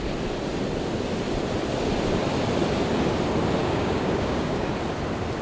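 Ocean surf: a steady wash of waves that swells a little in the middle.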